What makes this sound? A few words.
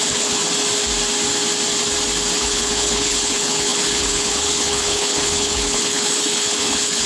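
paint sprayer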